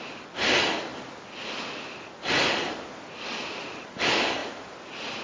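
A woman's pumping breath in a yoga kriya. Three strong rushing breaths come about 1.8 seconds apart, with softer breaths between them, each breath paced to moving between a squat and a forward fold.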